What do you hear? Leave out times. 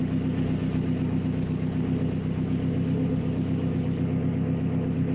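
Mazdaspeed3's turbocharged four-cylinder engine idling steadily, heard from inside the cabin.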